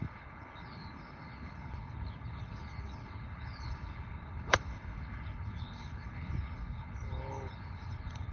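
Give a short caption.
A golf iron (a 9-iron) striking the ball.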